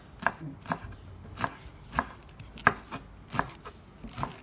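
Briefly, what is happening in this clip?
Kitchen knife chopping cabbage on a wooden cutting board.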